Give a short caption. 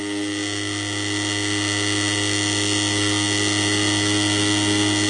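Smart Dentin Grinder regrinding extracted teeth.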